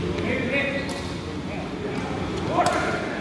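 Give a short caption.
Badminton racquets striking a shuttlecock during a doubles rally.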